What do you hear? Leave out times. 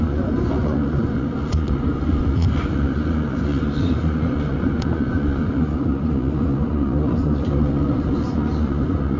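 Steady hum inside a standing London Underground District line train carriage.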